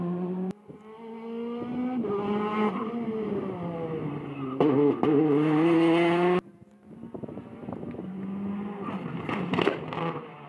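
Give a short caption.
Turbocharged four-cylinder R5 rally cars passing at speed, engines revving up and dropping through the gears, with a few sharp cracks.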